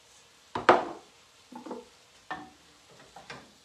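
A few sharp knocks and scrapes of kitchen utensils against a skillet as ground lamb is stirred, the loudest about a second in.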